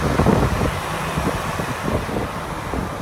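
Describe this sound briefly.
Semi truck's diesel engine idling steadily.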